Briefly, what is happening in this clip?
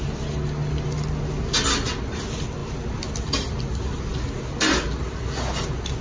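Restaurant dining-room ambience: a steady low hum with a few scattered clinks of dishes and cutlery.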